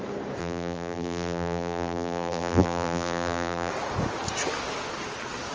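Wind rushing steadily over the microphone while a car's tailgate is lifted open, with one short sharp knock about two and a half seconds in and a softer one about a second later.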